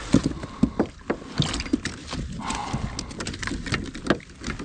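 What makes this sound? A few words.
kayak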